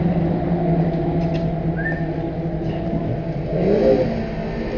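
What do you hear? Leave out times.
A motor running with a steady hum.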